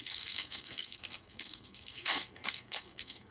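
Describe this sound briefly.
Magic: The Gathering Zendikar Rising booster pack's foil wrapper being crinkled and torn open by hand.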